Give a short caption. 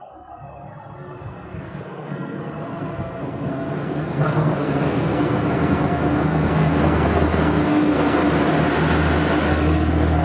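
A heavy vehicle passing close by.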